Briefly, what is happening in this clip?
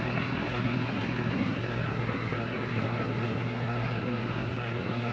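Utility tractor's diesel engine running steadily under load as it drives out of mud while being winched.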